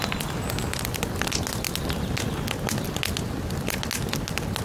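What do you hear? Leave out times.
Wood campfire burning and crackling, with many irregular sharp pops and snaps over a steady low hiss.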